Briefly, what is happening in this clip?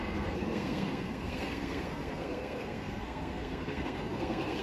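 Double-stack container train's cars rolling past steadily, steel wheels running on the rails.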